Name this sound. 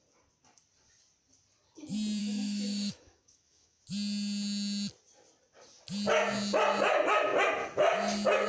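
dog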